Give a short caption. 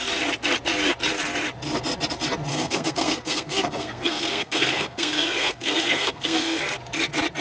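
Gouges cutting a spinning cherry blank on a wood lathe: a continuous rough scraping hiss of wood being peeled into shavings.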